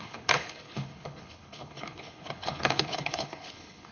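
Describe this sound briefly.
Light, scattered clicks and taps of laptop screw removal: a Phillips screwdriver working on the plastic bottom panel and small screws dropped into a plastic tray.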